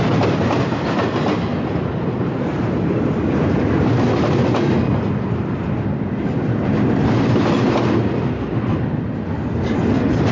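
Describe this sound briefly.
Norfolk Southern NS 249 double-stack intermodal train rolling past at close range, its steel wheels clicking over the rail joints.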